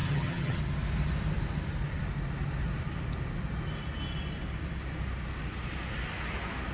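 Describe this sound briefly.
2014 Nissan Micra driving on the road.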